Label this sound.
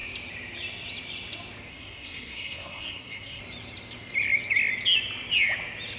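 bird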